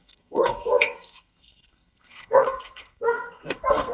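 A dog barking several times in short bursts, with a pause of about a second in the middle.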